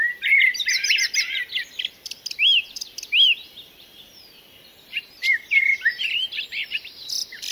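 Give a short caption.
Songbirds singing in short bursts of rapid chirps and trills.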